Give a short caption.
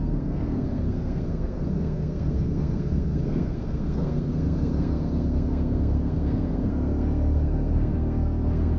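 Motorcycle engine running steadily under way.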